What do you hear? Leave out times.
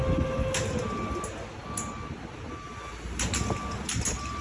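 Heavy lifting machinery at work: a diesel engine running under a steady whine.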